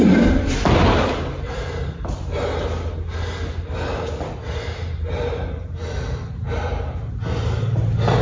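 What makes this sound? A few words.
workout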